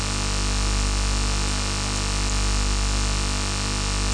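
Steady low electrical mains hum from a public-address system, swelling and fading slowly about every two seconds.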